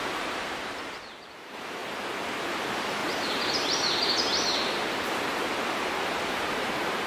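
Steady, even hiss of outdoor background noise that dips briefly about one and a half seconds in, with a few short, high falling chirps around the middle.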